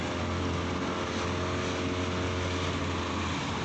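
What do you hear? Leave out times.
Boat engine running steadily, heard from on board the boat.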